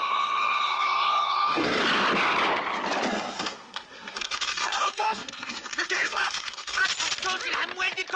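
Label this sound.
horses and crowd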